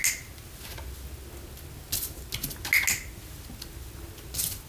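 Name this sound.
clicker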